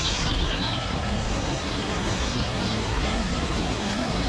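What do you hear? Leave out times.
Small birds chirping over a steady rushing background noise that carries most of the loudness.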